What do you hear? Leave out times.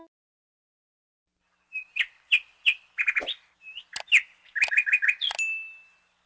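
Bird chirping in a series of short high calls, some in quick runs, ending in a brief held whistle. A few sharp clicks fall among the calls.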